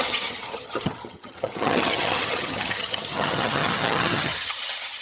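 About ten pounds of loose LEGO bricks and parts poured from a cardboard box onto carpet: a loud, continuous clattering rattle of plastic pieces that starts suddenly and dies away about four and a half seconds in.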